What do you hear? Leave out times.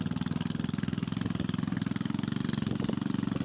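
Small motorcycle engine running steadily while riding along a road, with wind and road noise over it.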